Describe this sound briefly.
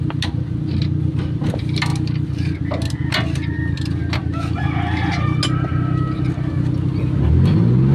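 Irregular sharp metallic clicks and taps of hand tools working on a van's front suspension, over the steady hum of an engine running.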